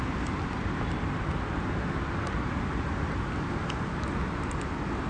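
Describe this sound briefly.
Steady outdoor background rumble of distant road traffic, with a few faint small ticks.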